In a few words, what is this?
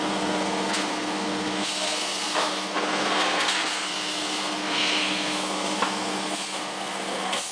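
vacuum forming machine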